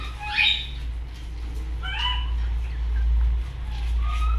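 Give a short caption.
Baby monkey giving a few short, high, rising calls while suckling from a bottle.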